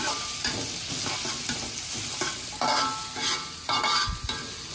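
Food frying in a pan with a steady sizzle, stirred with a utensil that scrapes and knocks against the pan every second or so.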